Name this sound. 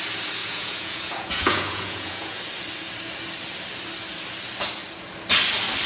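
factory machine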